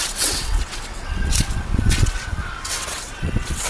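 Footsteps on wet ground with low wind and handling rumble on a handheld microphone, plus a faint steady high tone lasting about a second and a half in the middle.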